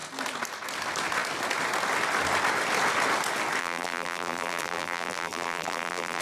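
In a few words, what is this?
audience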